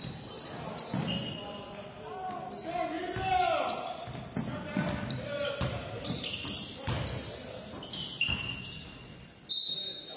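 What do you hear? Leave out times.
Basketball bouncing on a gym floor during play, repeated knocks under shouting voices of players and spectators, echoing in a large hall.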